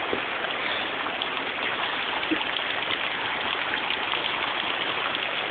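Water falling off a mossy cliff face in many drops and thin streams, a steady, even splashing like rain, with a few single drops standing out now and then.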